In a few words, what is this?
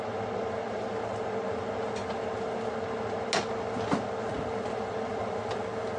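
machine hum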